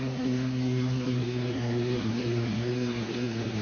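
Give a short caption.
Superstock pulling tractor's engine running wide open while dragging the weight-transfer sled down the pulling track.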